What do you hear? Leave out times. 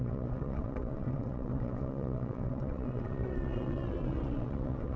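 Riding noise of a bicycle on a paved path, picked up by the camera on the bike: a steady rumble of tyres on asphalt and frame rattle, with a low hum and wind on the microphone.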